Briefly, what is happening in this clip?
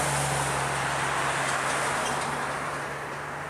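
A road vehicle passing on the adjacent street.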